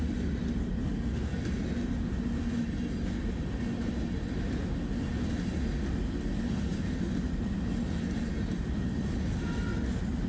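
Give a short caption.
Norfolk Southern manifest freight train rolling past, a steady rumble of cars on the rails that holds the same level throughout.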